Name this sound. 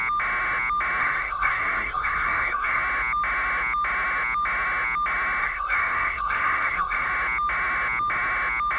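buzz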